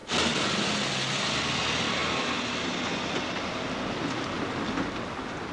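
A vehicle passing close by: a loud, steady rushing noise with a low engine hum. It starts abruptly about a third of half a second in and eases off slightly towards the end.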